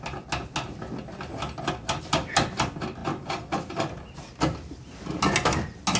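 Quick metallic clicks and rattles of a gas water heater's burner and valve parts being handled and worked loose by hand, with a louder clatter near the end.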